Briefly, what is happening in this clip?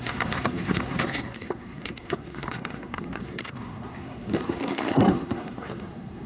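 A plastic-wrapped cardboard router box being handled.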